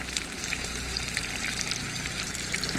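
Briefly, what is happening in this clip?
Whole parrotfish coated in chilli paste shallow-frying in groundnut oil.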